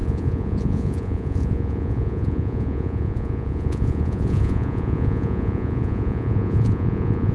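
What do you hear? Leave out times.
A car being driven: a steady low engine and road rumble.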